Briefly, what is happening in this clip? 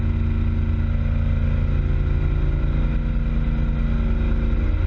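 Motorboat engine running steadily under way over the rush of churning prop wash and spray behind the boat, running smoothly.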